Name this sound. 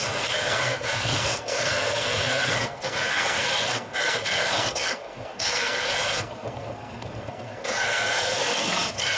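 belt sander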